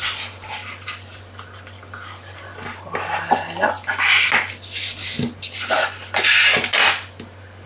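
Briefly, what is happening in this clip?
Card and paper rustling and scraping as a paper photo frame is handled and its folded corner flaps are pressed and rubbed down with a bone folder. It comes as a series of short strokes.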